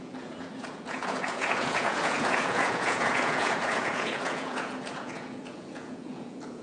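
Audience applauding: the clapping swells about half a second in, is loudest in the middle, and dies away near the end.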